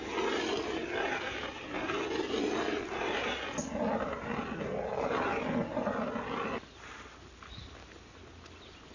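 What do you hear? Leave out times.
Liquid poured into a large pot of hot oil and ground spices, sizzling loudly as it hits the fat.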